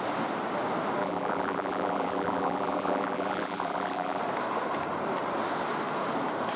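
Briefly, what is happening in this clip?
Ice hockey play on an arena rink: a steady scrape and hiss of skates on the ice, with a few sharp clacks of sticks and puck.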